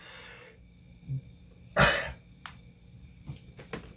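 A man breathing hard through the burn of a super-hot sauce: a hissing exhale at the start, then a short, sharp forceful burst of breath like a cough about two seconds in, followed by quieter breaths.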